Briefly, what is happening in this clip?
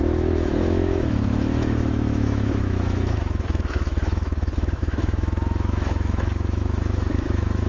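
GPX Moto FSE 250 dirt bike's 250cc single-cylinder engine running at fairly low revs, its pitch wavering a little as the throttle changes.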